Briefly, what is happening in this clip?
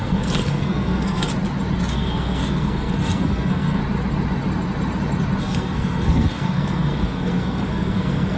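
Steady low background hum.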